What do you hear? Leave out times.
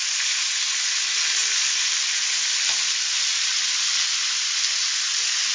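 Veal shanks and chopped carrots, celery and onion sizzling in oil in a stainless steel sauté pan, while a utensil stirs the vegetables and now and then knocks against the pan.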